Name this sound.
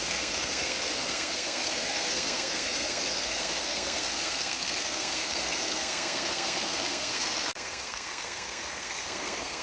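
waterfall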